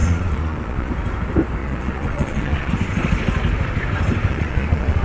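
City street traffic noise: vehicles running past in the road, with faint voices of people on the sidewalk.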